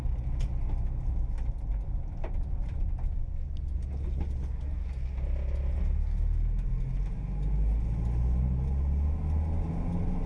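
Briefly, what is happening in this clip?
Volkswagen Kombi's 1.4-litre four-cylinder engine running as the van drives, heard from inside the cabin.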